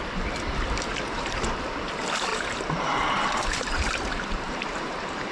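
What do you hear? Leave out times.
River water running steadily.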